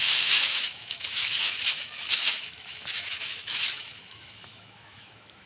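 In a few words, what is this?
plastic bag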